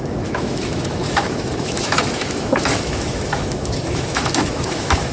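Water dripping and splashing off a fishing net as it is hauled into a small boat: irregular sharp drips and light splashes, roughly one a second, over a steady low noise of wind and water.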